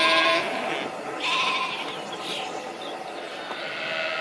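Sheep bleating in a flock: a loud, wavering bleat right at the start, another about one and a half seconds in, and fainter bleats near the end.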